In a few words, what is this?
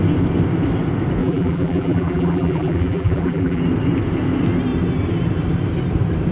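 car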